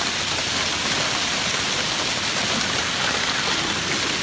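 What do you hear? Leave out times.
Hail mixed with heavy rain pelting pavement and parked vehicles: a steady, dense clatter of many small impacts over a rushing hiss.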